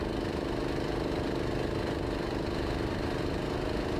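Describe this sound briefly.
Go-kart engine heard onboard at speed, its note climbing slowly along the straights and falling away several times as the driver lifts for corners, over a steady rumble of wind and tyre noise.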